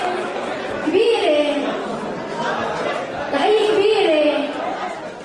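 Speech only: voices talking in a large hall, with chatter.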